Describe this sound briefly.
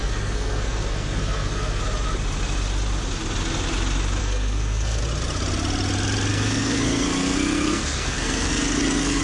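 Motorcycle engine under way.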